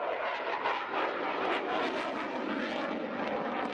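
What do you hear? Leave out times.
Saab JAS 39 Gripen fighter jet flying a display manoeuvre overhead, its single jet engine a loud, steady rush of noise.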